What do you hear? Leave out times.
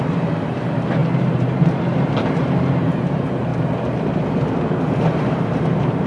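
City bus engine running as the bus drives along, heard from inside the bus as a steady low drone with road noise.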